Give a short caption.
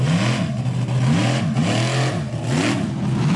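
Mega mud truck's engine revved hard again and again, its pitch sweeping up and down.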